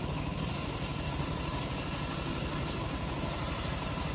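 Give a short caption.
Engine-driven homemade bandsaw mill running steadily while its band blade saws through timber, a continuous machine drone with no letup.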